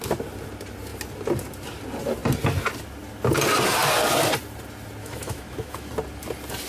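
Keithley 169 multimeter's plastic case being handled and fitted together: light clicks and knocks, then about a second of scraping as the case slides on the wooden workbench, and a few more soft taps.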